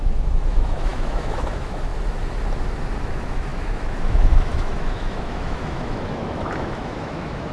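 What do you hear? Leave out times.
Wind buffeting the microphone over the wash of beach surf.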